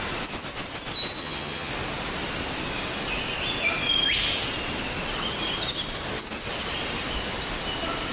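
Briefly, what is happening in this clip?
Forest stream flowing over rocks with a steady hiss.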